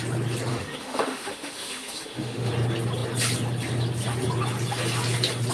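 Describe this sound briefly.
Washing machine in its wash cycle.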